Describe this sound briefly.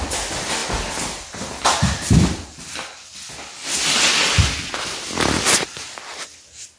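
Scattered soft footsteps and thumps and rustles from a handheld camera being carried.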